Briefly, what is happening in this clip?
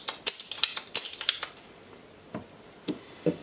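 Sharp clicks and a rapid clatter of small hard objects as a desoldering pump and small parts are handled on a wooden workbench during soldering work.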